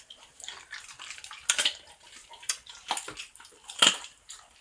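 A dog eating rib scraps, with wet chewing and licking and a few sharp crunches, the loudest about four seconds in.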